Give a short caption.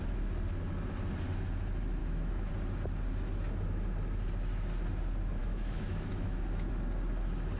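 Perkins T6.3544M six-cylinder turbocharged marine diesel running steadily under way, heard from inside the boat's wheelhouse.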